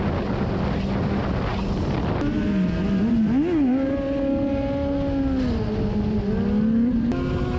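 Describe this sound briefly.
Motorcycle engines running and revving, the engine pitch climbing and dropping again and again, over a steady rushing noise.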